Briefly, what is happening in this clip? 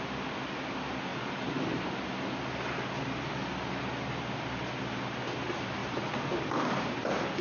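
Fighting sticks clacking together during sparring, in short flurries of sharp strikes.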